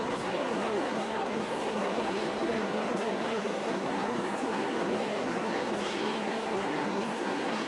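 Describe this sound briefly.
CDH-210F-2 handkerchief tissue paper machine line running: a loud, steady mechanical clatter, with sharp clicks at irregular intervals.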